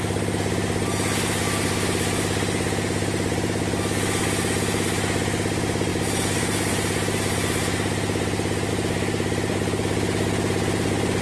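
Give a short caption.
Band sawmill running steadily as beams are sawn from logs, its machinery making an even drone.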